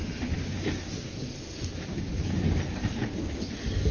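People moving about and settling at a council dais: shuffling, rustling and chair handling with a low rumble and small knocks, picked up by the desk microphones. There is a sharper knock right at the start.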